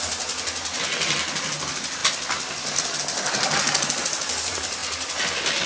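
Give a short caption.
LEGO 7740 Inter-City train's 12-volt motor locomotive running on grey plastic track, a steady whirring rattle of motor and wheels.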